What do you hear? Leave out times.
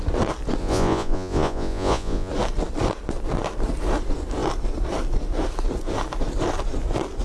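Frozen shaved ice dusted with matcha powder being bitten and chewed.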